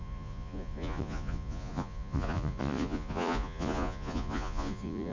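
Clear rigid plastic packaging being handled: a run of clicks and crackles, the loudest about three seconds in.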